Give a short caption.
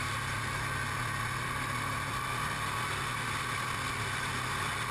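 ATV engine running steadily while the quad drives through flood water on a dirt track, water splashing around the wheels.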